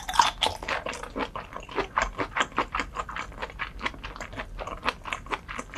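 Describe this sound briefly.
Close-miked chewing of firm raw herring.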